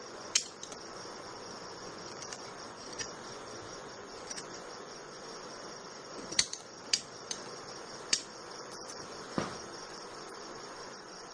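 Scissors snipping through the macramé cord ends of a fringe, trimming them to length: about ten sharp, short snips at irregular spacing. A steady high insect chirring runs underneath.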